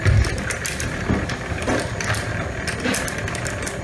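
Battery-powered tornado-in-a-bottle toy running, with irregular clicking and rattling from its motor and plastic housing as the water-filled cylinder is handled. A soft low thump about a third of a second in.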